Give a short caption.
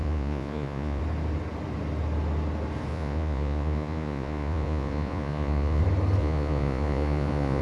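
Diesel engines of Northern Ireland Railways Class 3000 diesel multiple units, a steady low drone.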